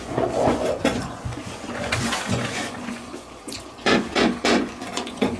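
Small wooden crate being handled: soft shuffling and light clinks, then three sharp clicks or knocks in quick succession a little after three and a half seconds in, as the crate is lifted and held up.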